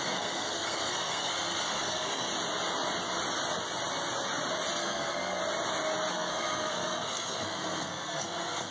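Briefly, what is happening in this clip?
Steady drone of heavy construction-machinery engines running on a concrete pour.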